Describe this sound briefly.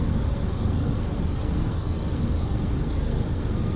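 Steady low background noise with no distinct events: the room tone of the recording, with a low rumble.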